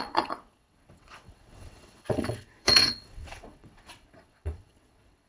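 Glass bowls and dishes being moved and set down on a kitchen counter: a few separate clinks and knocks, one about three seconds in with a short ringing glass clink, and a dull thump near the end.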